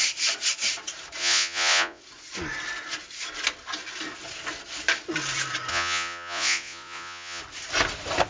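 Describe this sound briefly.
Stiff-bristled brush scrubbing the dirty fins of an air-handler A-coil (evaporator coil) in quick, repeated scratchy strokes.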